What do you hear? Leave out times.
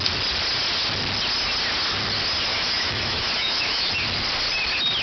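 Rural outdoor ambience: a steady high insect drone over a low hiss.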